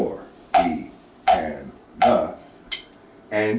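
Drumsticks striking a rubber practice pad in an even beat, four strokes about three-quarters of a second apart, each stroke with a short vocalised count syllable, then a lighter tap near the end.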